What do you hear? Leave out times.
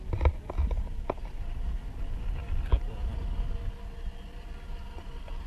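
2009 Hummer H3T Alpha driving over a rough dirt trail: a steady low rumble with knocks and jolts over the bumps.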